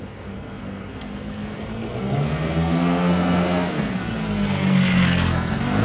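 A motor vehicle's engine accelerating close by, its pitch rising, dropping back, then rising again as it revs up once more.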